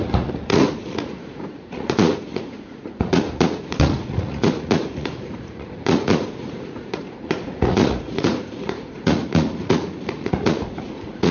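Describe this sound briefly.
Aerial fireworks display.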